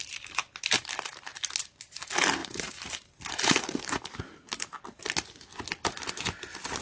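Foil Yu-Gi-Oh! booster pack wrapper being torn open and crinkled by hand, a dense run of crackling rustles and tears.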